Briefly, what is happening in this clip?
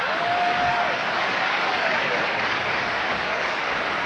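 Large audience applauding steadily after a comedian's punchline.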